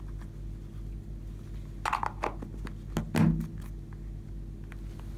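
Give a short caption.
Sharp plastic clicks and knocks from a small plastic slime tub and its snap-on lid being pried open and handled.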